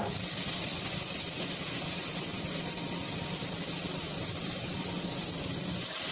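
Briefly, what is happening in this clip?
A tablespoon of butter sizzling as it melts in a hot nonstick frying pan.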